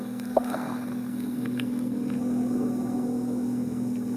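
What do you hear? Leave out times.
A boat engine running steadily with a low, even hum, and water splashing now and then.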